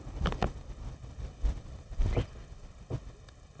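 A few short knocks and clicks over a low rumble, the sharpest about half a second in.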